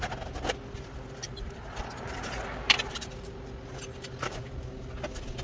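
Scattered, irregular clicks and knocks of power cables and parts being handled on an open-frame GPU mining rig, over a steady low hum.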